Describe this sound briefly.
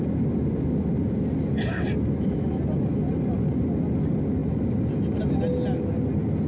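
Steady, loud cabin noise of an Airbus A319 in the climb: a deep, even rumble of the jet engines and airflow, heard from a window seat.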